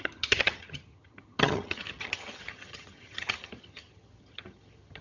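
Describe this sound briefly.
Paper gift bag rustling and crinkling as its top is folded shut by hand, broken by many sharp clicks and taps.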